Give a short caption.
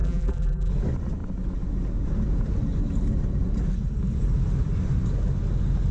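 Sportfishing boat's engine idling in a steady low rumble, with wind on the microphone.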